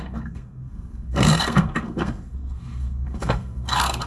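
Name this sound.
power drill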